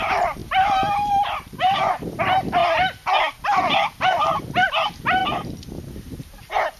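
Beagles baying while running a rabbit's scent trail: quick, repeated pitched calls about two a second, with one longer, drawn-out note about half a second in and a short pause near the end.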